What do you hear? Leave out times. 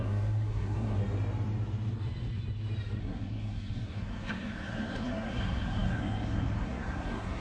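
Engines running steadily: a truck idling and a zero-turn mower working, making a continuous low hum.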